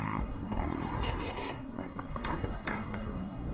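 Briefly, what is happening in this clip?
Yamaha RX100's two-stroke single-cylinder engine running as the bike is ridden, its pitch rising and falling several times with throttle and gear changes.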